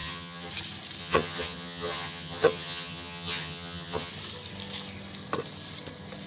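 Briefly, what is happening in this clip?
Prawns frying in masala in a non-stick wok, with a steady sizzle as they are stirred with a slotted spoon.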